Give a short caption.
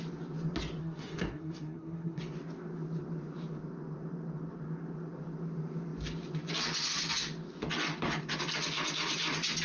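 Dough being worked on a plastic cutting mat: rubbing and pressing.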